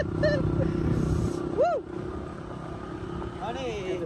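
Motorcycle engine running at riding speed with road and wind noise, its steady hum dropping away sharply about halfway through as it eases off.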